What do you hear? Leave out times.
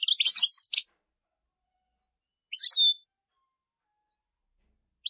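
European goldfinch singing: phrases of rapid, liquid twittering and trills separated by short pauses.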